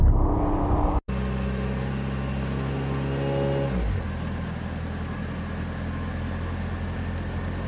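A loud low rumble cuts off abruptly a little over half a second in. A pickup truck engine then runs steadily, its note settling to a slightly lower, even hum about three and a half seconds in.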